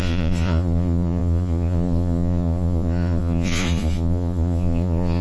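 Steady low rumble inside a car cabin, with two short sniffs from someone holding back tears, one at the start and one about four seconds in.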